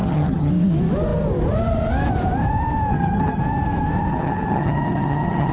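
FPV drone's brushless motors whining with wind rushing past: the pitch sinks low near the start as the motors slow right down, climbs back over the next two seconds, then holds a steady high whine.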